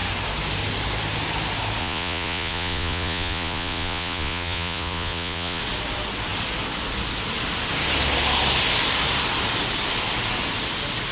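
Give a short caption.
Steady traffic ambience of a rain-wet city street, with the hiss of wet road surface.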